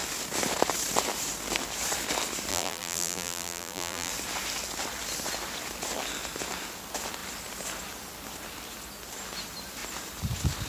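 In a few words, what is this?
footsteps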